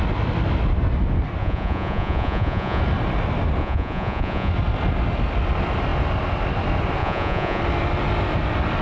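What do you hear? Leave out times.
Honda Click 125i scooter's single-cylinder engine running at riding speed under steady wind rush on the microphone.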